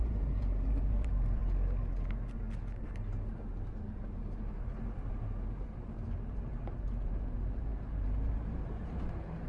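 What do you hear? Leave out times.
Bus engine running with a steady low rumble, heard from on board.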